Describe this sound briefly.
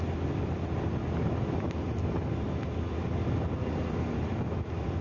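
Wind buffeting the microphone of a moving TVS scooter, over the scooter's small engine running and its tyres on the road.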